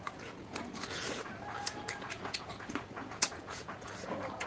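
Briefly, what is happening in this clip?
Close-miked eating by hand: wet chewing and smacking with many sharp clicks as sticky fingers tear at cooked duck feet.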